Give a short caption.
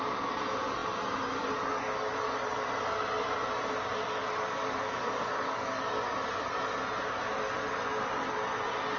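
Vapor blasting cabinet in use: the hand-held nozzle gives a loud, steady hiss of air and water-borne grit striking an aluminum motorcycle rear hub, with a steady hum of tones beneath it.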